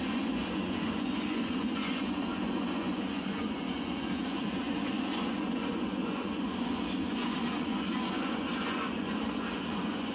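Freight train's boxcars rolling past over a grade crossing: a steady rumble of steel wheels on the rails with metallic rattling, and a few sharper metallic noises toward the end.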